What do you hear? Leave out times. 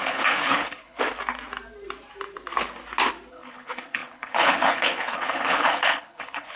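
Plastic blister packs rustling, crinkling and clacking against each other as they are picked up and shuffled, with a plastic bag crinkling, in three bouts of handling noise with sharp clicks.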